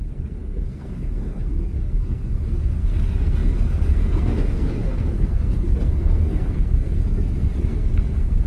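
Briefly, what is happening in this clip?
Wind buffeting the microphone over small sea waves washing against the rocks of a seawall, a steady low rumble.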